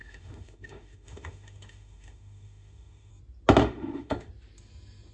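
Kitchenware clattering: one loud knock about three and a half seconds in and a lighter one half a second later, over a faint low hum.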